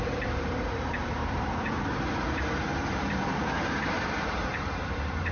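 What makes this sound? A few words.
turn signal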